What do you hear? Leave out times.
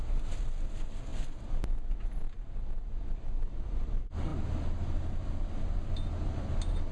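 Road vehicle driving, heard from inside the cabin.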